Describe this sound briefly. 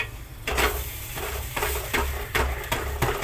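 Flat metal spatula scraping, pressing and knocking an aloo paratha on a hot tawa, with repeated clicks and longer scrapes of metal on the griddle. Underneath is a light sizzle of the paratha frying.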